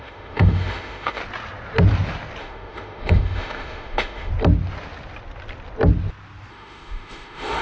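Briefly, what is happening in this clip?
Gransfors Bruks Wildlife Hatchet chopping into a downed log.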